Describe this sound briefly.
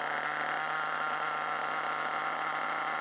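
Nitro RC monster truck's small two-stroke glow engine revving up and down in short blips.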